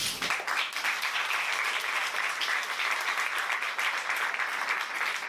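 Audience applauding: many people clapping, breaking out within the first half second and keeping up steadily.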